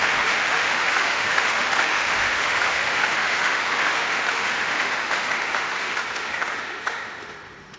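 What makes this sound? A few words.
applause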